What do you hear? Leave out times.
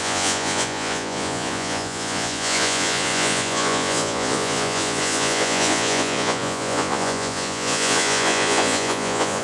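Double-stack intermodal freight train rolling past close by: the steady rumble and clatter of steel wheels on the rails as well cars loaded with shipping containers go by.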